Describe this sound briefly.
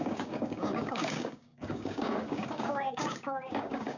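Hard plastic and household items knocking and clattering as they are handled and dropped into a plastic storage tote, with some indistinct voice sounds in between.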